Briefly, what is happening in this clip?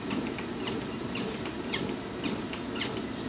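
Motorized treadmill running at walking speed: a steady hum of motor and belt.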